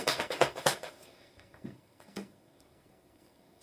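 A deck of tarot cards being shuffled by hand: a quick run of soft card clicks and slaps for about the first second, then mostly quiet with a few faint isolated taps.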